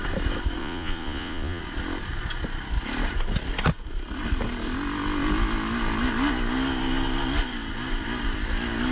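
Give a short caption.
Dirt bike engine under hard riding on a rough trail, its pitch rising and falling as the throttle is worked. Knocks and rattles from the ground and bike run through it.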